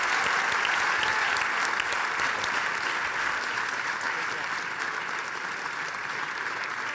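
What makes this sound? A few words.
applause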